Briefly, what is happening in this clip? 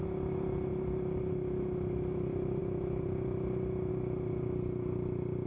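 Motorcycle engine running at a steady cruising speed while being ridden, its note holding a constant pitch.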